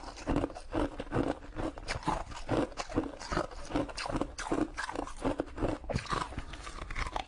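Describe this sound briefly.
Close-miked biting and chewing of soft freezer frost: a dense, continuous run of quick, crackly crunches, with the soft frost chunks also crushed and pulled apart in gloved hands.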